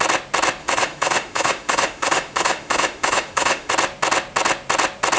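Canon EOS R6's mechanical shutter firing in low-speed continuous drive, a steady run of even clicks at about three frames a second.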